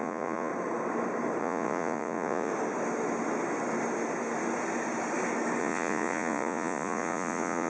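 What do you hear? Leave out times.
N700 series Shinkansen train, upgraded to N700A standard, pulling into the station, its cars passing the platform with a steady rushing noise as it slows.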